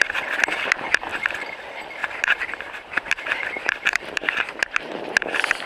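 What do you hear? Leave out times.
Mountain bike rolling along a snowy trail: tyres crunching on snow.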